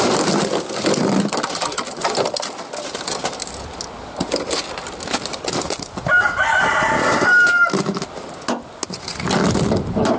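A rooster crowing, harsh and drawn out, more than once. The clearest crow comes about two thirds of the way through.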